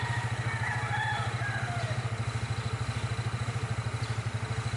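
An engine idling steadily nearby, with an even low throb.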